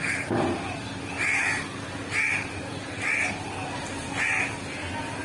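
A crow cawing repeatedly, short harsh caws about once a second. A single sharp click about half a second in is the loudest sound.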